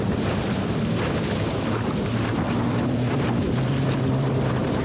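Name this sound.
electric boat motor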